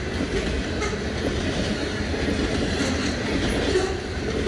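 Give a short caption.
Canadian Pacific freight train's covered hopper cars rolling past: a steady heavy rumble with the clatter of steel wheels on the rails.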